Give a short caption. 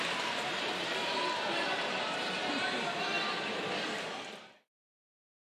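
Arena crowd ambience.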